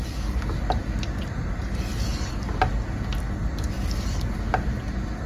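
Chicken in a yogurt-and-spice masala sizzling in a pot on high heat while it is stirred, with a few light clicks of the spoon against the pot about two seconds apart.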